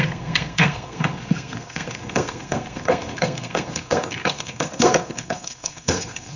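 Irregular light clicks and taps from a hand screwdriver turning small screws into a plastic light housing on a chrome grill panel, with the panel knocking lightly against the bench.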